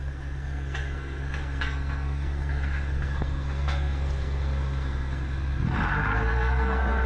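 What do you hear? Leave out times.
Truck engine running steadily behind an asphalt-laying body, with light scrapes and clicks as asphalt rakes work the fresh patch.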